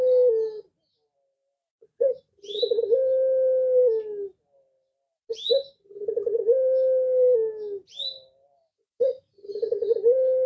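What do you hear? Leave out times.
A puter pelung, a domestic ringneck dove, cooing over and over.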